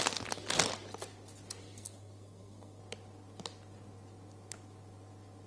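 Plastic piping bag crinkling loudly for about a second as it is gripped and twisted, followed by a few light crackles and ticks as the bag is squeezed.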